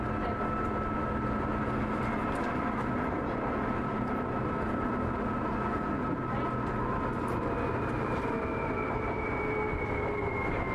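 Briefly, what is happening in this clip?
Onboard running sound of a Seibu 2000-series electric train: steady rumble of wheels on rail, with the traction motors and gears whining in several thin tones. Their pitch sinks slowly as the train slows.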